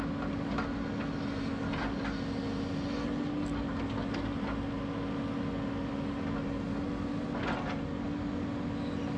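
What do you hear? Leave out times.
Excavator diesel engine running steadily while digging, with scattered sharp knocks and clatter through it.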